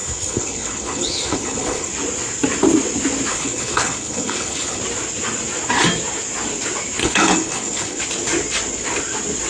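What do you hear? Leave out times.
Insects chirring in one steady high, unbroken note, with several sharp metallic knocks and clunks as an aluminium milk pot is handled beside milk cans.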